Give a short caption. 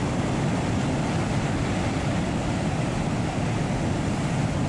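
Heavy surf breaking continuously on a rocky shore: a steady rushing noise of waves and foam with no pauses.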